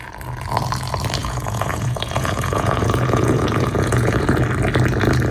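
Mint tea poured from a height in a thin stream into a glass mug of fresh mint leaves, splashing steadily as the mug fills; it builds up about half a second in.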